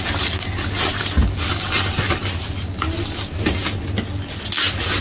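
Plastic shrink-wrap on a GoPro HERO10 box crinkling and rustling as it is handled and peeled off, in irregular small crackles, with a dull thump about a second in and a sharp click near the end.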